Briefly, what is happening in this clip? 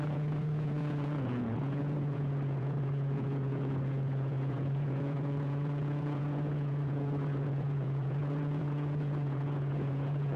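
Brushless electric motor and propeller of an RC model Cessna 182 running at steady cruise throttle, heard loud and close from a phone mounted on the airframe.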